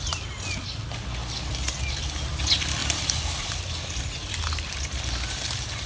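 Outdoor ambience: scattered short, falling bird chirps over a steady low rumble, with a brief loud rustle near the end.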